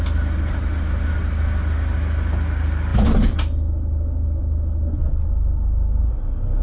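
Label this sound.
minibus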